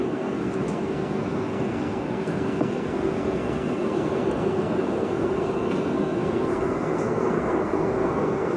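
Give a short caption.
Inside an R142A subway car barely moving on the elevated track: a steady rumble and hiss with a constant mid-pitched drone from the car's equipment.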